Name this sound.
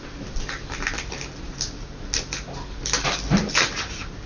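foil wrapper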